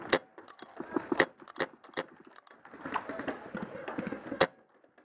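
Paintball gunfire: a handful of sharp cracks, loudest about a third of a second in, around one and a half seconds in, and near the end, with players shouting in the distance.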